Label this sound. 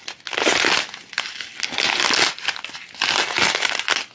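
plastic packaging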